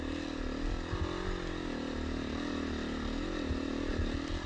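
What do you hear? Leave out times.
Husqvarna dirt bike engine revving up and down as the bike is ridden hard along a rough trail, the pitch rising and falling with the throttle, with frequent low knocks and clatter from the bike bouncing over the ground.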